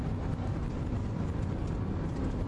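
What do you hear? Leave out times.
Steady road noise inside a car driving on the highway, a low, even rumble of tyres and engine with no separate events.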